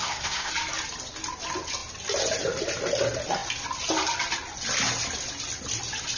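Kitchen tap running, its stream splashing into a stainless steel sink and onto the plastic filter housing held under it, the splashing swelling and dipping as the housing is moved.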